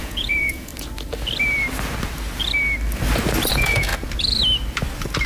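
A bird calling a short chirp about once a second, each a quick rising note dropping to a brief level tone. Light clicks and taps come between the calls and grow busier near the end.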